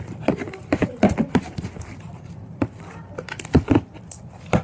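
Slime mixed with foam balls being stretched, folded and squeezed by hand in a plastic tub: irregular sticky pops, crackles and clicks.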